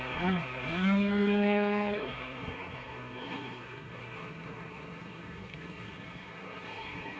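Large-scale RC aerobatic plane's ZDZ 180 petrol engine with canister mufflers, droning overhead. It is loudest about a half to two and a half seconds in, with the pitch sweeping up and back down as the plane passes and the throttle changes, then settles to a quieter, steady drone.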